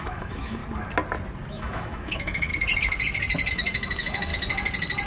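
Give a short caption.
Pet budgerigars calling: a run of short sharp chirps.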